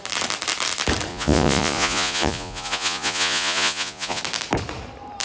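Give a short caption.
Firecrackers going off: a rapid run of sharp bangs and crackling.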